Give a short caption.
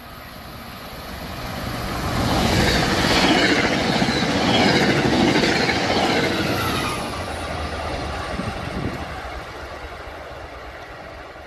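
MBTA commuter rail train passing at speed: the rumble and clatter of its wheels on the rails grows louder, peaks as the coaches go by.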